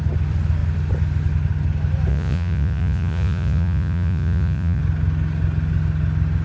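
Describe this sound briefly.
Quad bike engine running steadily as it drives along, heard from on board the quad.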